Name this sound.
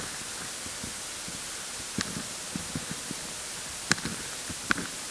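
noise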